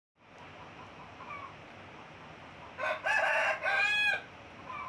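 Rooster crowing once, a cock-a-doodle-doo of about a second and a half starting about three seconds in, its last note falling away at the end. A few faint short calls come before and after it.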